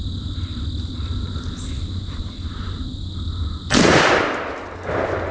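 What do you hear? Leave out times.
One shot from a single-shot lever-action Ithaca .410 shotgun.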